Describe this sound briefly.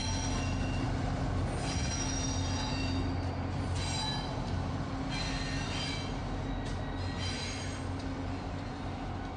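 Shore Line East train led by a CT Rail EMD GP40-3H diesel locomotive rounding the curve into the station.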